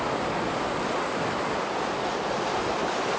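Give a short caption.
Steady rush of seawater breaking along the hull of a schooner under way.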